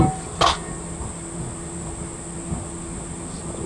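Two sharp metallic knocks about half a second apart near the start, the second louder, as the parts of an opened outboard power head are handled on the workbench. After them, only a steady high-pitched hum in the background.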